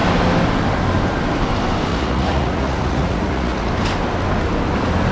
although the site was active the area was rather quiet. not too much noise at all. it's an area with many small restaurants, people come here after work to relax in bars. seems nobody is bothered by the working machines.